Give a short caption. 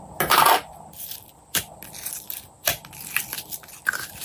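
Slime being handled: sticky crackling and squelching as pink slime is squeezed out of a jar and worked by hand.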